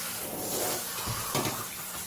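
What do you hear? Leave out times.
Kitchen tap running into a stainless steel sink as cabbage pieces are rinsed in a mesh strainer, with a few sharp knocks.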